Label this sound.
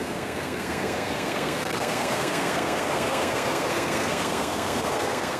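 ocean waves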